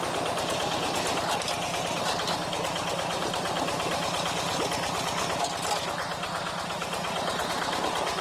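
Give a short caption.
Two-wheel hand tractor's single-cylinder diesel engine running steadily with a fast, even chugging while the machine ploughs through flooded mud, with a few short sharp clicks on top.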